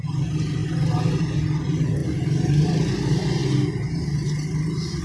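A steady low rumble of a running engine or motor, starting suddenly.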